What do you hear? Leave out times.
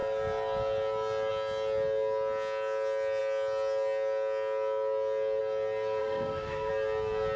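Federal Signal Thunderbolt 1000T outdoor warning siren with a 4/5-port chopper, sounding a steady wail at an unchanging pitch, two tones held together as a chord, while its horn rotates. It is sounding its routine monthly test.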